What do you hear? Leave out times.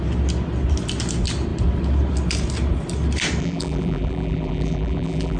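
Scattered light metallic clicks and rattles of an airsoft bipod being handled, its legs unfolded and adjusted. The bipod is light and aluminium-like.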